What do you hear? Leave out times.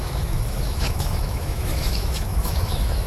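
Outdoor ambience: a low, steady rumble with scattered faint clicks and ticks.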